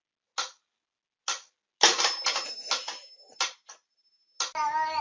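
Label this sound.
metronome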